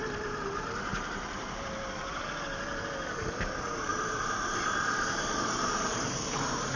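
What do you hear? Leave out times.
Electric motor and gear whine of an RC rock crawler, wavering in pitch as the throttle is worked, over a faint steady hiss.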